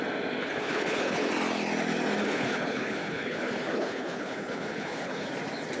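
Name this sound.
motorcycle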